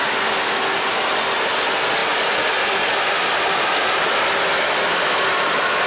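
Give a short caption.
Kubota DR575 five-row combine harvester running under load while cutting and threshing rice: a loud, steady mechanical din of engine, header and threshing drum, close by as the machine passes.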